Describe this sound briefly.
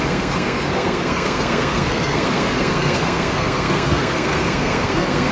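Heavy rain pouring down, a loud, steady, even hiss with no let-up.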